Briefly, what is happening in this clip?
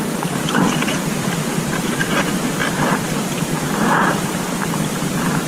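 Shallow sea water sloshing faintly around a camera held at the waterline.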